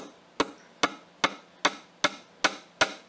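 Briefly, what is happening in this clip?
Small hammer tapping the brass pins of a keyhole escutcheon into an oak desk lid.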